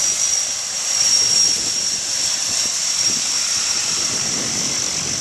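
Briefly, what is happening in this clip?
Pilatus PC-6 Turbo Porter's turboprop engine at take-off power, a high turbine whine falling slightly in pitch over the propeller's rumble.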